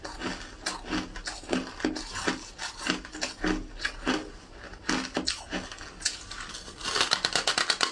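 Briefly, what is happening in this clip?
Close-up crunching of a big chunk of crumbly white ice being bitten into and chewed: a dense run of crisp crackles.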